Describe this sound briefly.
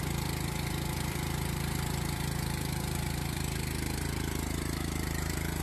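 Lawn tractor's small engine running steadily with an even, rapid firing pulse.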